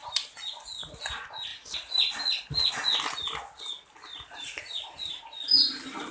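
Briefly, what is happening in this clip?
Bird chirping.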